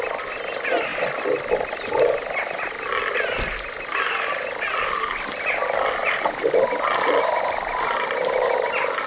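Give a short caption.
A dense, unbroken chorus of many overlapping animal calls, each call bending up and down in pitch.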